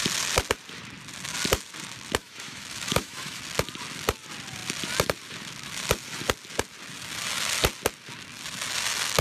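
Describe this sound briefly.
Aerial firework shells bursting in quick, irregular succession.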